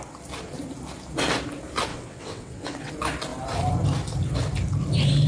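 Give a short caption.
Close-miked crunching bites and chewing of raw vegetables.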